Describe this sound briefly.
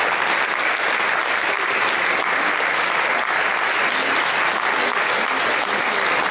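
Audience applauding steadily with dense, sustained clapping.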